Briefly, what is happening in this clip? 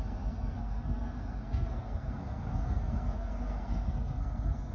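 A departing repair train's rumble, low and building as it draws nearer.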